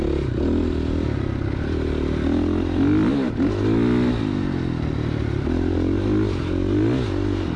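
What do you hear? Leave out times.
Husqvarna FX 450's single-cylinder four-stroke engine running hard under the rider, its pitch rising and falling over and over as the throttle opens and closes.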